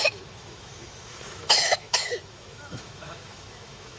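Three short, sharp coughs: one at the very start, then two close together a little under two seconds later.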